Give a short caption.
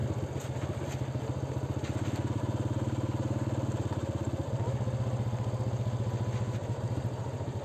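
Motor scooter engine running while it is ridden along a rough country road, its note swelling and easing as the throttle is worked.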